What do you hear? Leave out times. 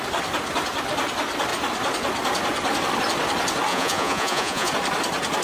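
1925 Breda steam road roller's steam engine running under way.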